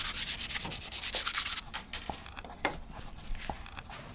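Wood being hand-sanded: quick back-and-forth scraping strokes, several a second, along the edge of a wooden frame piece, stopping about two seconds in. A few light taps follow, then a sharp click near the end.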